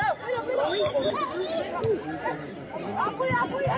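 Several voices on a football pitch, shouting and calling over one another, with a couple of sharp knocks, one about two seconds in and another near the end.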